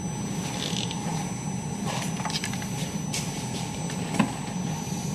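Small clicks and scrapes of a test light probe working among the pins of the engine computer's wiring connector, with one sharper click about four and a half seconds in, over a steady low hum.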